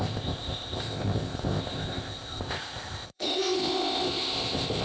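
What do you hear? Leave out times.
Passenger train running, heard from the open doorway of a moving coach.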